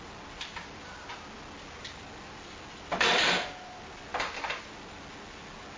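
A few light clicks and taps from hands and tools working on a car's distributor and engine, with a louder half-second burst a little after three seconds and a quick cluster of clicks about a second later.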